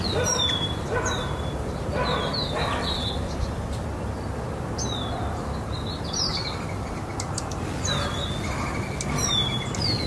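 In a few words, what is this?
hummingbird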